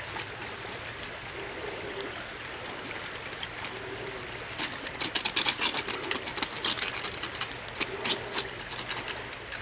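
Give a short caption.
Knife blade scraping the scales off a scalded crocodile's skin.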